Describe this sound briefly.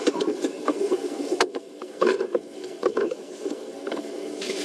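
Safari vehicle engine running steadily.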